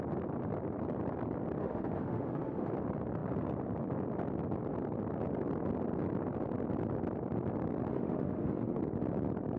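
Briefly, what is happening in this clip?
Steady rush of wind and engine noise from a Suzuki Smash 115 underbone motorcycle riding along at a constant pace, even and unchanging throughout.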